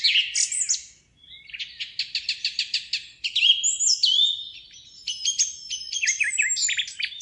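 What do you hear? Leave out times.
Small birds chirping and warbling in a dense, high twitter of quick chirps and buzzy trills.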